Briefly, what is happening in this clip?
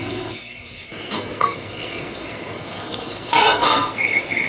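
A metal spatula scrapes and clinks against a wok as a thick vegetable-and-prawn curry is stirred.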